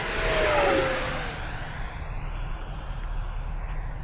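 Electric ducted fan (90 mm EDF) of an RC sport jet at full throttle flying past: a loud whine that peaks about a second in and drops in pitch as the jet goes by, then fades to a fainter high tone.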